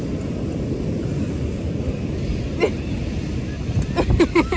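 Wind buffeting the microphone, a steady low rumble with the surf mixed in, and a voice briefly near the end.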